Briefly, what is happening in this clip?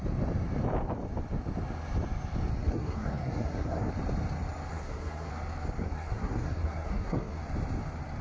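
Heavy diesel engine of a Hitachi Zaxis 670H hydraulic excavator running steadily under load as it swings and digs.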